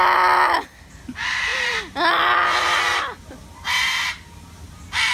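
Cockatoo screeching, a string of harsh loud calls about a second apart.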